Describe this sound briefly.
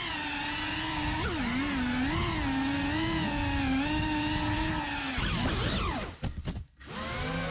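FPV quadcopter's brushless motors whining, the pitch wavering up and down with the throttle.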